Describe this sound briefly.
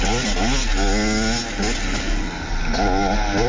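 Enduro dirt bike engine heard close up from on the bike, revving up and dropping back again and again as the rider accelerates and shifts at race pace over rough grass.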